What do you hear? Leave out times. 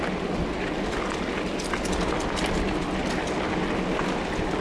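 Steady wind and rolling noise while riding a mountain bike.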